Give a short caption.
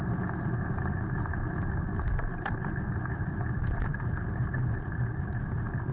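Steady wind and wet-road noise from a moving bicycle carrying the camera, heard as a dull, muffled rush, with a few brief knocks from bumps.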